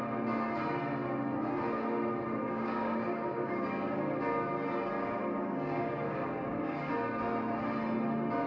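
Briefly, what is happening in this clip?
Full peal (Großplenum) of the Stiftskirche's twenty church bells, all swinging and ringing together. A dense, unbroken tangle of overlapping strikes at many pitches.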